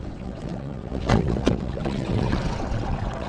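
Small fishing boat's motor running steadily under wind noise on the microphone, with two sharp knocks close together about a second in.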